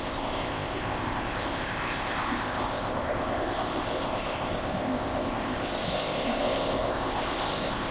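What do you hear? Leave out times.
ATR 72 turboprop airliner taxiing, its twin turboprop engines and propellers giving a steady hum with several held tones.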